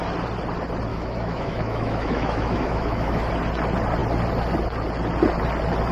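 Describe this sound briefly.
A small boat under way on its motor: a steady low engine hum under a constant wash of water and wind.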